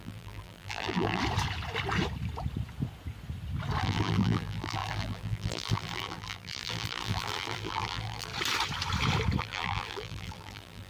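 River water sloshing and splashing in irregular bursts as a person wades through it, with a few sharp clicks among them.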